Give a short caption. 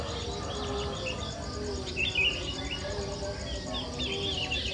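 Birds calling in the morning.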